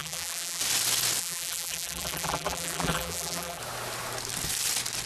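Large clear plastic bag crinkling and rustling as it is pulled to slide a printer out of a cardboard box, with a dull thump about two and a half seconds in.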